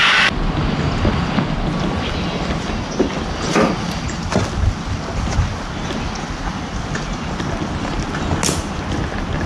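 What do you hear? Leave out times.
Reciprocating saw cutting through a galvanized steel cattle panel: a brief start.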